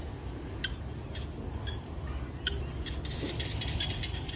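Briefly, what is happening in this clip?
A chorus of small rice-paddy frogs (khiat) calling, many overlapping quick clicking chirps in dense trains.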